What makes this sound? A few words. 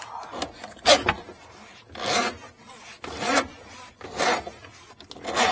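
drain snake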